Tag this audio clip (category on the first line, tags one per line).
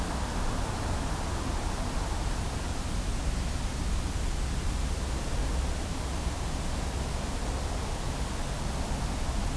Soundscapes > Nature
Dendrophone
field-recording
data-to-sound
artistic-intervention
natural-soundscape